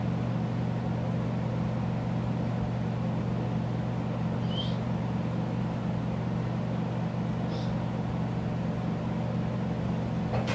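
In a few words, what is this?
machine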